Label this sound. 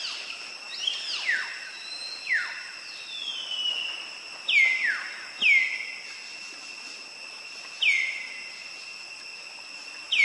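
animal call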